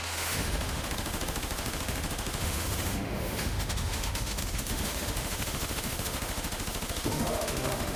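Sustained volley of rapid automatic gunfire, many shots overlapping without a break.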